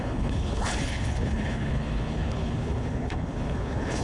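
Steady wind noise on the microphone, with a brief swish about a second in and a single sharp click near the end.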